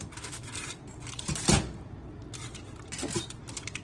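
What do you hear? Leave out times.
Knife and fork clicking and scraping against a foil-lined metal baking sheet while a roast chicken is carved, with scattered sharp taps.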